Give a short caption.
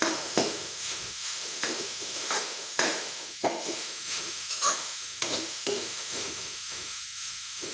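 Grated coconut dry-roasting in a non-stick kadai.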